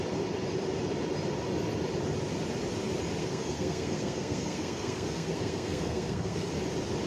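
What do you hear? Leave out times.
Freight train of steel hopper wagons rolling past close by: a steady rumble and clatter of wheels on the rails.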